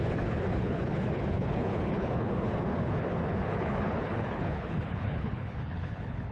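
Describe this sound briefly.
Wind on the microphone over breaking surf.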